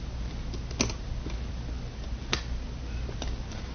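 A few sparse, light clicks of a plastic hook and rubber bands against the pegs of a plastic Rainbow Loom as the bottom bands are looped up, the clearest about a second in and another at about two and a half seconds, over a low steady hum.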